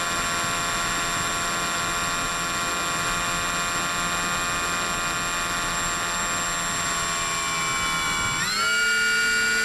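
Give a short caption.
Motor and propeller of a radio-controlled FPV model aircraft, heard through its onboard camera.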